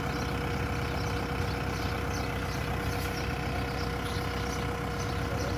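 Kubota M6040 tractor's four-cylinder diesel engine idling steadily, a low rumble with a constant hum above it.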